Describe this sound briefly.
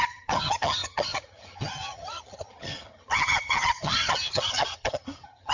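A man's voice imitating dogs that have barked themselves hoarse: three runs of short, rasping, cough-like barks.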